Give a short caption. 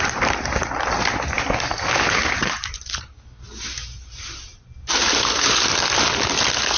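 Plastic bags crinkling and rustling as they are handled right against the microphone, in long stretches broken by a couple of short pauses.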